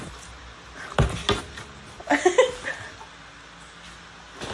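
Hard plastic storage containers and a tray being handled: a click, then two sharp loud clacks about a second in, a faint knock near the end, with a short voice sound between them.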